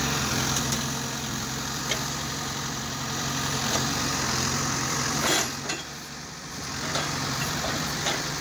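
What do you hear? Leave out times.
Case 770EX backhoe loader's diesel engine running steadily while the backhoe digs soil, with a few short knocks.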